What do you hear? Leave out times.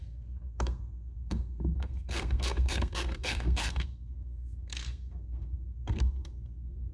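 Hand screwdriver backing screws out of a steering wheel's metal frame: runs of quick clicks separated by short pauses.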